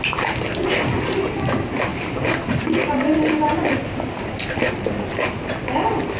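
Close-miked eating: wet chewing and lip-smacking on mouthfuls of dal and rice, heard as a run of small irregular clicks and smacks. A brief pitched sound comes about halfway through.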